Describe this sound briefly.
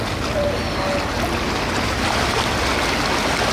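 A motor launch's engine running steadily as it cruises past, under a steady wash of water and wind noise.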